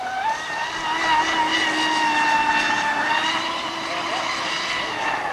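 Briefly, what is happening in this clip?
Brushless electric motor and propeller drive of a fast radio-controlled racing catamaran whining at speed.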